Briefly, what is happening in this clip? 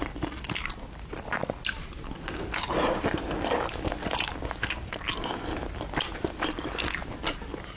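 Close-up eating sounds: a person biting and chewing pieces of soft, sauce-coated food from chopsticks. Many small, irregular wet mouth clicks.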